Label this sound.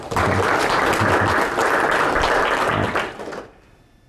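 applause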